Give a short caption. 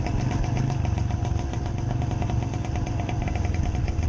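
Small moped engine running steadily as the bike is ridden along a rough dirt track, with a fast, even exhaust chatter.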